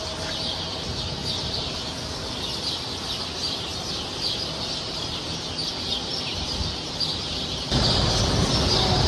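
Many small birds chirping high and busily over a steady background hiss; a louder low rumbling noise comes in about seven and a half seconds in.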